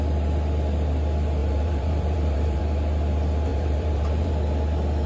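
Steady low drone of the vessel's engines and machinery, running evenly throughout.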